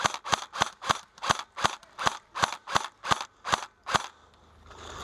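Airsoft rifle firing a rapid string of single shots, about three a second, each a sharp crack. The firing stops about four seconds in.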